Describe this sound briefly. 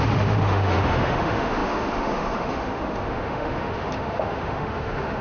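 A 300 hp Yamaha outboard running under way, with rushing water from the wake.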